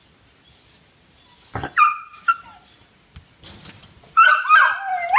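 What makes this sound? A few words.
dog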